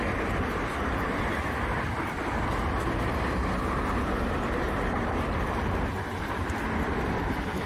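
Steady road traffic: cars and buses passing along a busy multi-lane city avenue, a continuous rushing drone.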